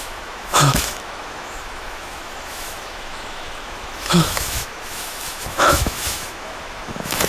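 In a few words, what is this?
human breathing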